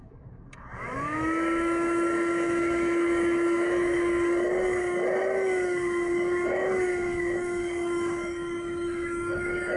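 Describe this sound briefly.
Cheap 12-volt car vacuum cleaner switched on.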